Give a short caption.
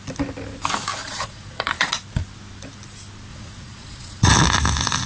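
A record being changed on a turntable: a few short clicks over a faint hum.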